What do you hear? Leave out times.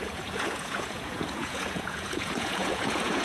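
Small waves lapping irregularly on a rocky shoreline, with wind on the microphone.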